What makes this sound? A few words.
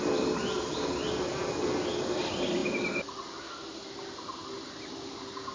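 insect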